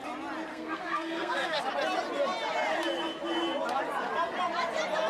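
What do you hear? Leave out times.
Several people talking at once, their voices overlapping in a heated exchange over the chatter of onlookers.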